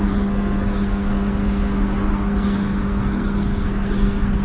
Maribor, Nova vas, car park - electric buzz
electric buzz from a switch box
(SD702 DPA4060)
31 May, ~15:00